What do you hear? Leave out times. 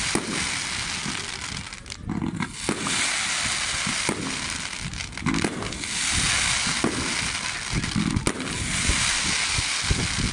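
Fireworks.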